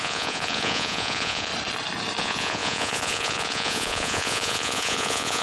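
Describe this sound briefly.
Chicken broth poured from a carton into the hot cooking pot over a seared chuck roast.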